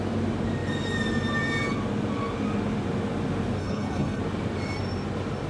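JR Freight DD200 diesel-electric locomotive, its Komatsu V12 diesel engine running with a steady hum as it rolls slowly past at walking pace. A few brief high-pitched squeals come in the first half.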